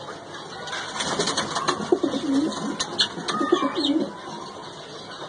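Domestic pigeons cooing: two low, bending coos between about two and four seconds in, over a few scattered scratchy clicks.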